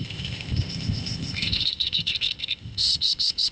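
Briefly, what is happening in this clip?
Caged flamboyan songbird singing two phrases of quick, high chirping trills. The first phrase ends in a run of about six loud, sharp notes.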